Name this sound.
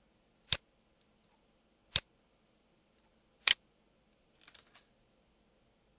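computer clicks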